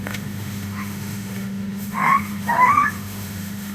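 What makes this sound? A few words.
dog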